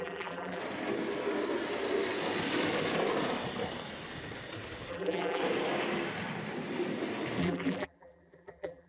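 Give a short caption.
Model railway locomotives running on the layout: a steady electric motor whirr with wheels rattling along the track, swelling and fading as they pass.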